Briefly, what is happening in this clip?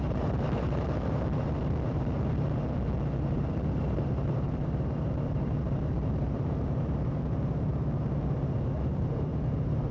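Open-cockpit WACO biplane in flight: its engine drones steadily and loudly, with the rush of wind over the cockpit.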